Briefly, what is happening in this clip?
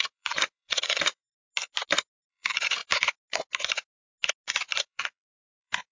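Typing on a computer keyboard: quick runs of sharp keystroke clicks broken by short pauses.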